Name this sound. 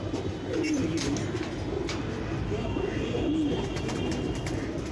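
pigeon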